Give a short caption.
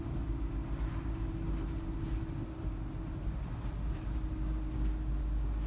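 ADL Enviro200 single-deck bus's diesel engine and drivetrain heard from inside the saloon while under way, a steady low drone with road rumble. The engine note holds steady for most of the time.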